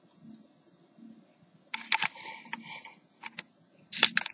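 Sharp plastic clicks and rattles from hands handling an HP 6530b laptop with its keyboard lifted out. A few clicks with a short rustle come about two seconds in, then two quick ticks, then the loudest cluster of clicks near the end.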